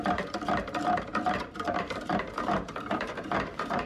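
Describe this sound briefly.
A long spoon stirring an iced oat-and-banana drink in a plastic pitcher, ice cubes and spoon clinking rapidly and continuously against the sides.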